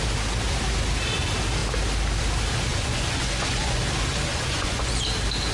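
Steady rushing noise with a heavy low rumble, with a few faint clicks and a brief high chirp about five seconds in.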